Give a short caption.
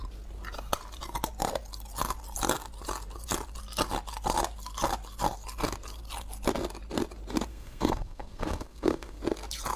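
Hard clear ice being bitten and chewed close to the microphone: a dense, continuous run of sharp crunching and cracking.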